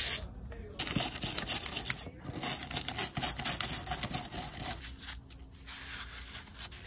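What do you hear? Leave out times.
Cloth rubbing and scrubbing on small metal bicycle headset bearing cups as they are wiped clean of degreaser, with scuffing and light clicks.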